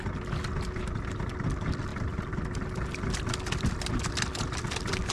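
Fishing boat's engine idling steadily, with a run of light rapid clicks in the middle.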